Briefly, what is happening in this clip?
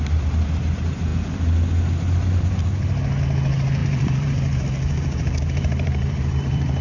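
Light helicopter running on the ground, a steady low drone of engine and rotor.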